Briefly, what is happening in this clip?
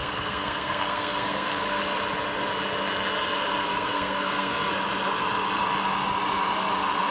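Scale model Hughes 500 radio-controlled helicopter running and lifting off into a low hover: a steady high-pitched tone over the rushing of the rotor blades.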